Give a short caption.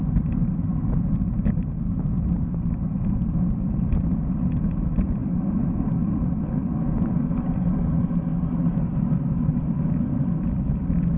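Steady wind buffeting and road rumble on a bike-mounted camera's microphone while riding a road bike, with a few faint ticks.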